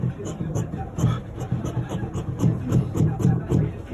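Fabric scissors cutting through cloth, faint, with a run of about five quick snips spaced roughly a third of a second apart in the second half.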